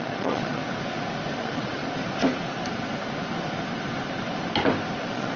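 Kitchen knife knocking on a wooden cutting board while halving cherry tomatoes: single sharp knocks about half a second in and near the middle, then a close pair near the end, over a steady hiss.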